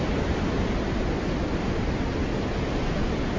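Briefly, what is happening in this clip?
Wind blowing steadily: a full, even rush of noise with no gusts or breaks.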